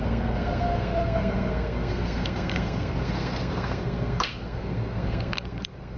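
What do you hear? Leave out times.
Interior running sound of a Keikyu New 1000 series train with a Toyo IGBT-VVVF inverter: the inverter and traction-motor whine falls steadily in pitch over steady wheel and car rumble as the train slows into a station.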